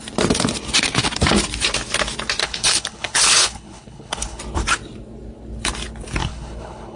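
Crinkling and crackling of plastic card packaging being handled: a dense run of irregular crackles for a couple of seconds, a short rustle about three seconds in, then a few scattered clicks.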